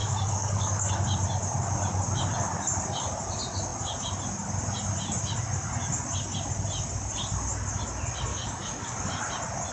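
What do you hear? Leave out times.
Steady, high-pitched chorus of insects, with short chirps repeating over it and a few faint ticks.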